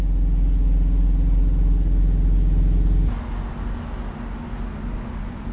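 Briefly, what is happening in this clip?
Steady low diesel hum of semi trucks idling in a truck lot.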